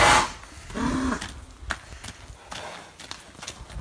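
Yearling Arabian filly's hooves striking a gravel yard as she is led on a lead line, a few sharp uneven hoofbeats. A loud short burst at the very start and a brief pitched call about a second in come before the hoofbeats.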